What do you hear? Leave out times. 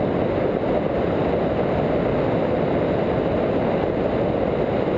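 Steady, loud wind noise from air rushing over the microphone of an action camera held out on a pole during a tandem paraglider flight.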